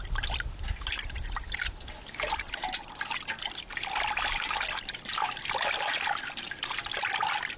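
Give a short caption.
Peeled prawns being washed by hand in a vessel of water.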